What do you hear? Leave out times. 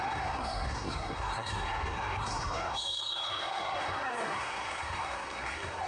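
Live basketball game sound in a school gymnasium: a steady din of indistinct crowd voices and shouting, with a basketball bouncing on the court.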